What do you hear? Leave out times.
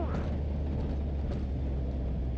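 Kitfox light aircraft engine heard from inside the open cockpit.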